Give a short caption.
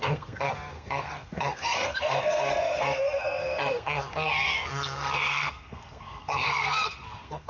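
Domestic geese honking repeatedly.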